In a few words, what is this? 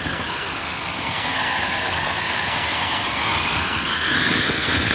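fountain firework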